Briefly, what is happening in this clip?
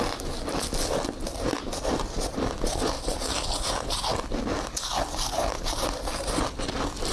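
Close-miked biting and chewing of refrozen freezer frost chunks: a dense, continuous run of crisp crunches and crackles.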